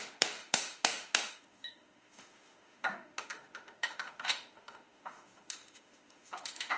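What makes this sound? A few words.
ratchet wrench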